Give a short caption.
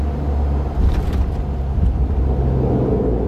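Dash 8-100 turboprop engines and propellers heard from the cockpit during the landing roll.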